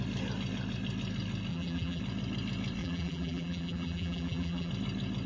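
1942 Cadillac Series 62's 346 cubic inch flathead V8 idling smoothly and steadily, heard right at the tailpipe.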